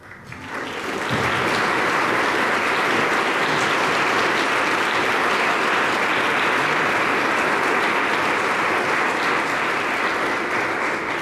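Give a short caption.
Audience applauding.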